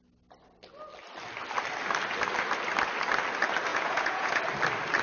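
The last chord of a ukulele fades out, then an audience breaks into applause about half a second in, swelling quickly and going on steadily.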